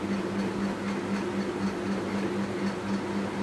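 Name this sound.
spatula stirring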